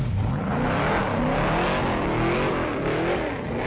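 A car engine being revved in repeated quick blips, its pitch rising and falling about twice a second from about a second in.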